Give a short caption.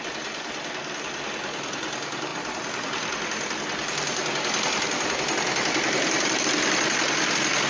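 A Ford Model T bus running on the road: its engine and road noise grow louder as it approaches and peak as it passes.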